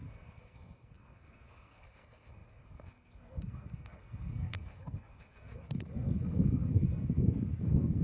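Wind buffeting the microphone in an irregular low rumble that gusts much louder over the second half, with a few sharp clicks near the middle.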